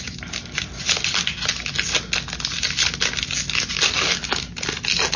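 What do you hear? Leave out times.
Foil wrapper of a Panini NBA Hoops trading card pack being torn open by hand, crinkling and tearing in a dense run of crackles.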